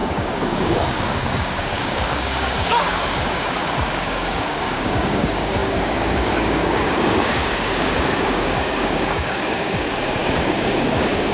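Steady rush of sea waves washing onto a beach.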